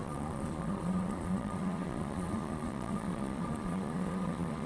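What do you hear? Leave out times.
Steady mechanical hum, one low tone with a fainter higher whine above it.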